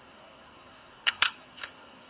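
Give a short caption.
Batteries being pressed into the spring contacts of an RVLock keyless door handle's battery compartment.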